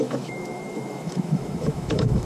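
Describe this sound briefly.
Metal wrenches clicking and clinking against the fuel-line fitting of an aircraft engine's fuel filter as it is loosened.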